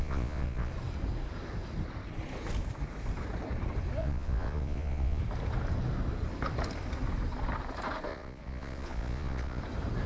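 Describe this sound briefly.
Wind rushing over an action-camera microphone during a fast downhill run on a Commencal Meta AM 29 mountain bike, with its tyres rolling over dry dirt. Frequent clicks and rattles come from the bike over rough ground.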